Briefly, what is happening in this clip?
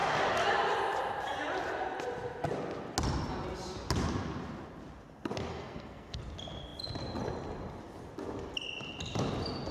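A basketball bouncing and thudding on a hardwood gym floor during play, with short high sneaker squeaks and players' voices, echoing in a large hall.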